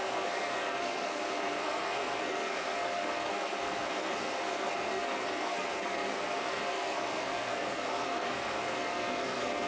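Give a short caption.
A Super 8 film projector running: a steady mechanical whir with a constant high hum held at one pitch.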